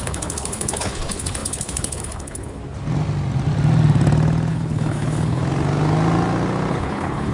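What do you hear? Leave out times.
Rapid, even chopping of a helicopter rotor.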